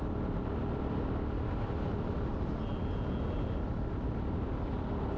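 Motorcycle engine running steadily with a low rumble.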